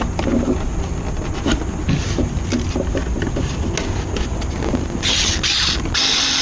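Small plastic clicks and rattles as a tail-light bulb holder is handled. About five seconds in, a small cordless screwdriver runs in several short trigger bursts, the last one longest and loudest, driving the holder's screws back in.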